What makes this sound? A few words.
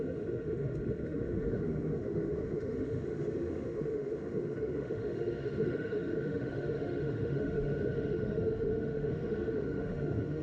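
boat engine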